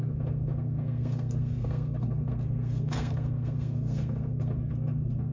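Steady low hum of room tone, with a few faint clicks of hand tools being handled.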